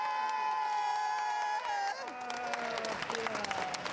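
A welcoming crowd cheering, with several long drawn-out shouts held for about two seconds that then slide down in pitch, and clapping building up in the second half.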